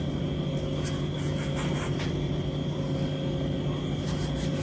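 A few faint clicks and soft rubbing as a drinking glass is pressed through dough to cut rounds against the countertop, with the rounds lifted out by hand, over a steady low hum.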